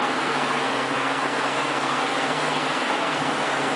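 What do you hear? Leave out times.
Napier Deltic two-stroke opposed-piston engine of a Class 55 Deltic diesel locomotive running under power, working on one of its two engines and heard from just behind the locomotive.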